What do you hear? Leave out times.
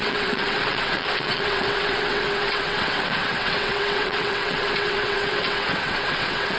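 Airbus A320 flight-deck noise during the landing rollout: a steady rush of noise with a constant hum and a few faint ticks as the airliner decelerates on the runway.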